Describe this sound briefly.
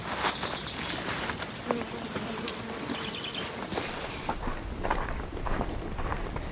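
Outdoor ambience.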